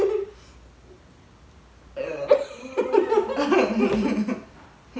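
Muffled laughing and giggling from people whose mouths are full of marshmallows: a short burst at the start, then a longer stretch of laughter about two seconds in, and a brief burst near the end.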